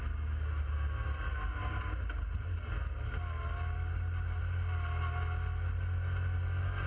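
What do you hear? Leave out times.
Yamaha YXZ1000R side-by-side's three-cylinder engine heard from inside the cab while driving, its revs climbing and dropping back again and again as it accelerates.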